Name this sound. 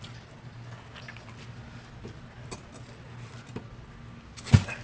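meat slab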